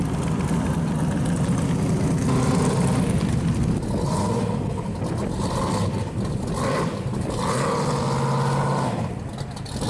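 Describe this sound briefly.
Hot rod and muscle car engines, among them a supercharged Camaro's, running as the cars drive past one after another, with revs rising and falling.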